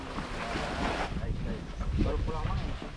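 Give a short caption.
Wind buffeting the microphone over small waves washing onto a sandy shore.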